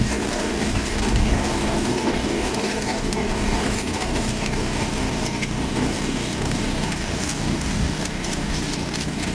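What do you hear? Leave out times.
John Deere ProGator utility vehicle's engine running while a kerb edger attachment works along the kerb.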